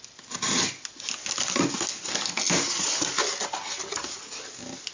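A blade slitting the packing tape on a cardboard shipping box, then the cardboard flaps being pulled open and plastic air-pillow packing crinkling. Irregular scraping and rustling.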